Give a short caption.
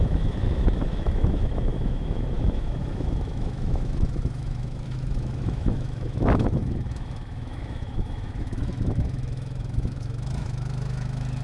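Honda SL230 dirt bike's single-cylinder four-stroke engine running under way over rough ground.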